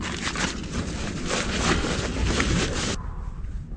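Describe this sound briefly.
Wind buffeting the microphone with a low rumble, over irregular rustling and scuffing.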